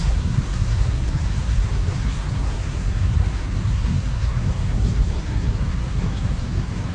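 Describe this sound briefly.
Steady rain falling during a thunderstorm, with low thunder rumbling underneath.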